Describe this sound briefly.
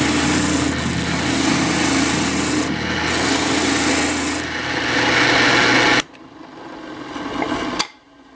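Drill press spinning a homemade sanding drum with a red sanding sleeve while plywood is sanded against it: a steady motor hum under a rasping sanding noise that swells and eases as the wood is pressed and moved.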